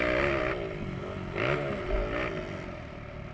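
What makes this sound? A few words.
dirt bike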